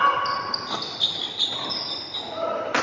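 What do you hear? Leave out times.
Badminton rally.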